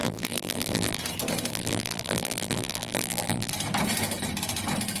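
Hand-cranked come-along cable winch being ratcheted, with rapid clicking of its pawl as the handle is worked to take up tension on the steel cable. A steady low hum runs underneath.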